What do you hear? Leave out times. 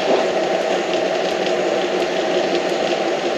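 A steady machine-like hum with a hiss over it, unchanging.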